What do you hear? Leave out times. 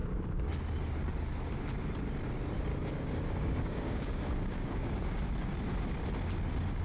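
Adventure motorcycle engine running while riding a loose gravel road, under a hiss of wind and tyre noise with scattered clicks.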